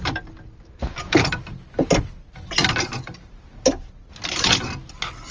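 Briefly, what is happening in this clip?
Clothes hangers in a closet being pushed about, a run of irregular sharp clicks and clatters with short pauses between clusters.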